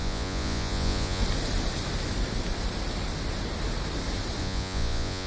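Wind blowing steadily through trees with rustling leaves: an even hiss over a low rumble, with no separate sounds standing out.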